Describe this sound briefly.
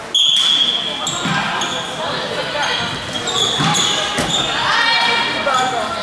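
Live floorball play in a large sports hall: sharp clacks of sticks hitting the plastic ball, shoes squeaking on the court floor, and players calling out.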